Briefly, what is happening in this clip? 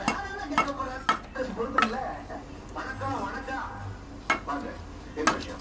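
A large knife blade being driven into green bamboo with a wooden block to split it: about eight sharp knocks at irregular intervals.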